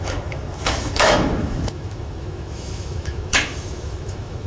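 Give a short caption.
Aviation tin snips cutting the edge of a sheet-metal roofing panel: a series of separate sharp snips and metal clacks.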